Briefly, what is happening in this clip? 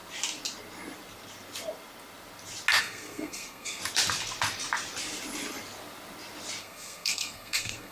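Irregular small clicks, taps and handling noises of fly-tying tools and materials being worked at a vise.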